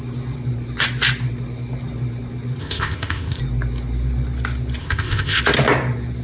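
Small clicks and taps of steel needle-nose pliers gripping and twisting thin wire, with a louder clatter just before five and a half seconds in, over a low steady hum.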